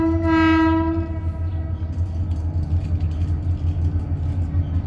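A train horn sounding one long, steady note, swelling slightly before it stops about a second in, over a steady low rumble.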